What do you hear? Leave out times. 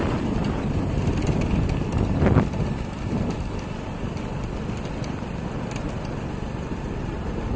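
Wind buffeting the microphone: a steady low rumble.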